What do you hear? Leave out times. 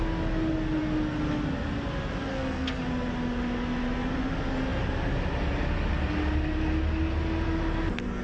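A tug's engine running steadily under the bow, its note slowly rising and falling as the throttle is worked.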